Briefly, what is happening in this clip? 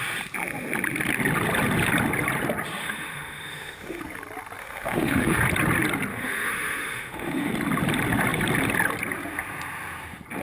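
Scuba diver breathing through a regulator underwater.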